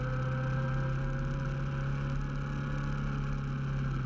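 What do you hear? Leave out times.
Honda NT700V Deauville's 680 cc V-twin engine running under way. The engine note dips and climbs again several times.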